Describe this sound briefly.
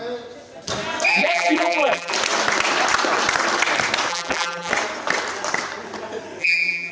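Indoor korfball play on a sports-hall court: the ball bouncing, sneakers squeaking on the floor and players calling, all echoing in the hall.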